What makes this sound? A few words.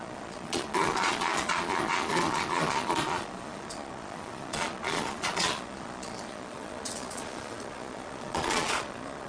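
marker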